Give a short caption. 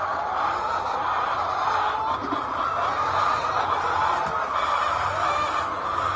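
A crowded flock of white laying hens clucking, a dense, unbroken chorus of overlapping clucks, over a low hum.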